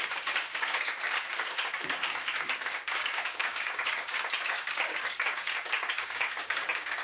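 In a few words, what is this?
applause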